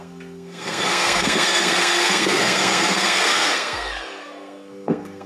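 Electric hand mixer beating chocolate cake batter in a glass bowl, a loud steady whirr with a high whine, for about three seconds from just after half a second in, then switched off and winding down with a falling whine. A single sharp knock near the end.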